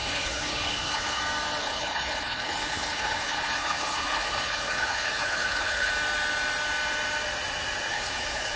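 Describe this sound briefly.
CNC wood-turning lathe cutting a wooden baluster: the high-speed router spindle gives a steady whine over a constant hiss of wood being cut.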